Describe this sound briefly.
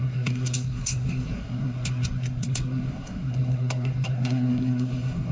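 Lawn mower engine running steadily, loud throughout with a slight pulse.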